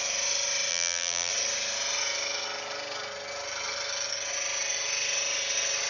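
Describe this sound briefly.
A few light clicks.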